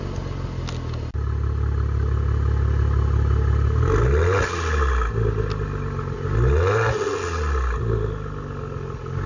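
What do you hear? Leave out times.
Maserati Ghibli V6 exhaust idling and being blipped: about seven quick revs, each a sharp rise and fall in pitch, in groups of three, three and one, with the steady idle in between. The sound changes abruptly a few times where takes are cut together.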